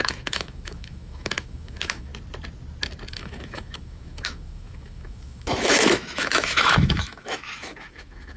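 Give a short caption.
Plastic packaging and paper crinkling and rustling as items are handled, in three short bouts with small clicks between them.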